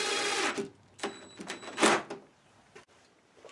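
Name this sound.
cordless drill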